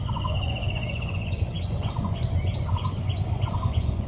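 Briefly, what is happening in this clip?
Outdoor bird ambience over a steady high insect drone.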